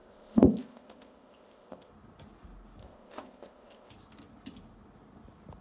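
A single loud thump about half a second in, then scattered light clicks and taps as a cat claws at a sheer lace curtain hanging against a glass door.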